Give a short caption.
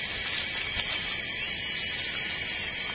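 Insect chorus of crickets or cicadas-like callers: several steady, high-pitched tones drone together.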